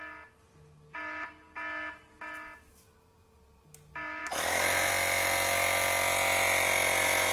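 Tire-pressure monitor alarm sounding a series of short beeps. About four seconds in, a Lexin P4 cordless tire inflator's small electric compressor starts and runs steadily, louder than the beeps, pumping up a motorcycle's rear tire.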